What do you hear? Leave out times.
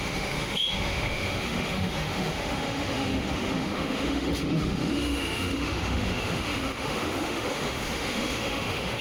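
Steady road-travel noise of a moving vehicle.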